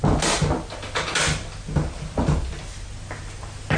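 Someone rummaging in search of a key: a series of irregular short rustles and knocks, the sharpest about half a second and about one and a half seconds in.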